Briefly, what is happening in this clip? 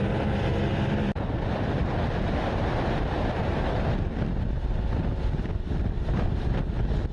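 Outboard motor running at speed, its pitch rising slightly.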